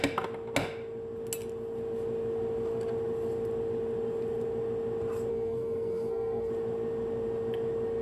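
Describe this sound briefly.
Kitchen knife slicing tomatoes, its blade tapping now and then on the cutting board, over a steady hum.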